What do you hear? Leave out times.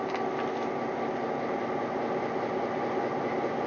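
A diesel train running slowly, with a steady engine drone over rumbling rail noise, gradually growing louder.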